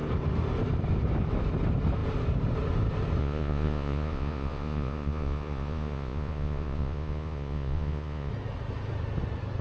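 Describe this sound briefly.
Wind rushing over an action camera's microphone on a scooter moving at about 40 km/h, with the scooter's engine giving a steady hum underneath.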